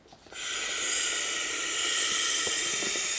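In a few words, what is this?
breath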